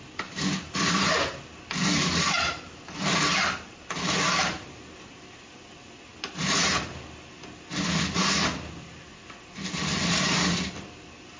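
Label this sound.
file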